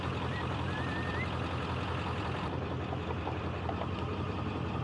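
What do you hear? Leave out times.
A vehicle engine idling steadily.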